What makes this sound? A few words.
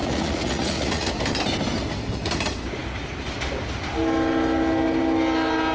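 train horn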